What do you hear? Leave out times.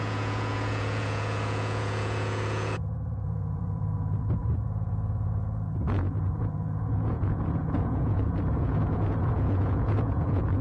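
1998 Bombardier BR-160 snowcat's engine running steadily under load while its front blade pushes snow.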